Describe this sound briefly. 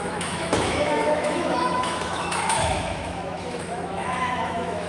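Table tennis rally: the ball clicks repeatedly off paddles and the table in quick exchanges. People's voices run underneath, along with a steady low hum.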